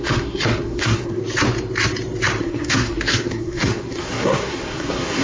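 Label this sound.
cooking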